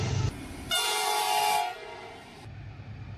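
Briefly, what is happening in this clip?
A 2800 class diesel locomotive's air horn sounds a chord in a run of short toots.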